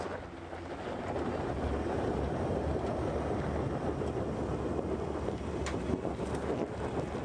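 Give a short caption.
Chevy Silverado Trail Boss's 5.3-litre V8 under heavy throttle in two-wheel drive, with the rear tyre spinning and spraying gravel and dirt as it loses traction on a loose climb.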